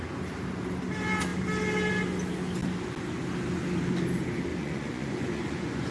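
Road traffic running steadily, with a vehicle horn honking twice in quick succession about a second in.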